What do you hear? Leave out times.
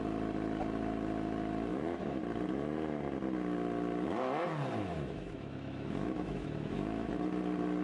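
Kawasaki Z900's inline-four engine idling through a Yoshimura Alpha slip-on exhaust.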